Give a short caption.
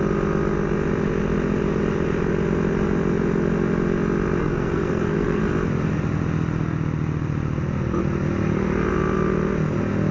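Motorcycle engine running steadily as it is ridden.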